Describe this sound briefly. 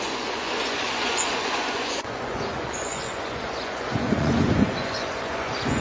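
Steady wind noise on the microphone outdoors by open water.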